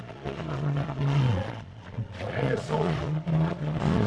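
A small motorcycle engine running close by in a narrow alley, a steady low drone that shifts in level, with voices of passers-by over it.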